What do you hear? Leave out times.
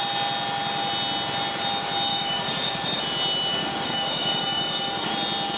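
Boeing CH-47 Chinook tandem-rotor helicopter running steadily: a high whine from its twin turboshaft engines over a fast rotor chop.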